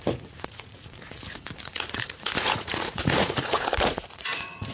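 Paper card packaging being torn open and crinkled by hand: an irregular run of rustling, crackling strokes that grows busier midway and thins out near the end.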